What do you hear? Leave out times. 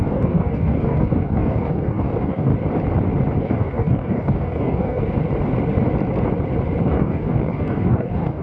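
Steady wind rushing and buffeting over the microphone of a camera on a moving bicycle, a low, unbroken rumble.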